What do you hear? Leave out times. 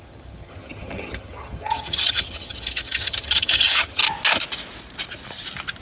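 Hands handling a NiteSite Viper night-vision unit on an air rifle's scope: clicks, scrapes and rattles of plastic and metal parts.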